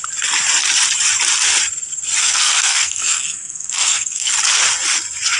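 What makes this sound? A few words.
grass rustling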